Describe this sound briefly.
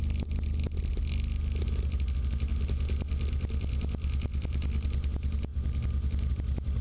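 Hovercraft's engine running and spinning its caged pusher propeller as the craft moves off slowly over snow.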